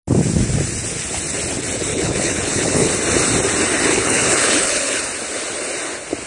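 Steady rushing noise of riding down a snowy slope: wind buffeting the phone's microphone and snow hissing under the moving board. It eases as the rider slows near the end.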